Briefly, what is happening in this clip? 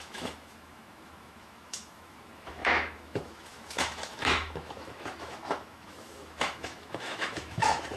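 A cardboard box being opened by hand: sharp snaps and knocks of the cardboard.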